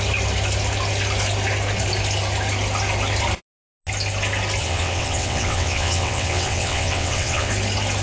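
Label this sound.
water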